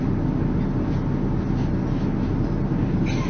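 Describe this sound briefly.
Steady low hum and rumble of an electric tram standing at the track, with a few faint clicks.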